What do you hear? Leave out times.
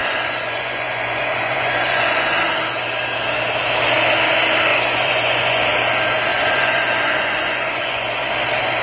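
RadioShack handheld heat gun blowing hot air steadily, its fan hum swelling and easing a little as it is moved around over the phone's cracked glass to soften the adhesive beneath.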